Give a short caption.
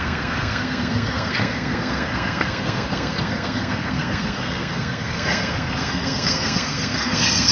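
Double-stack intermodal well cars rolling past at speed: a steady, heavy rumble of steel wheels on rail with occasional clacks.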